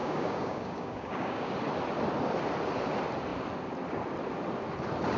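Ocean surf: waves breaking and washing up a shore in a steady rush, with a swell about a second in and another near the end.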